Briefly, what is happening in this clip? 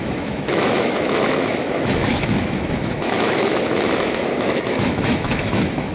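Professional aerial fireworks display in a dense, continuous barrage.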